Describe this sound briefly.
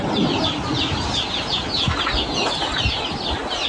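Chickens clucking, with many short, high, falling chirps throughout.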